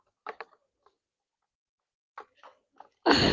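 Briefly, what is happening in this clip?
Gloved hands working at a motorcycle's wiring and plastic body parts: scattered small clicks and taps.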